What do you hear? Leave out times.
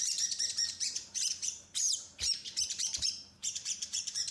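Caged sunbird (sogon) singing in quick, high-pitched chirping and twittering phrases, bout after bout with short pauses between.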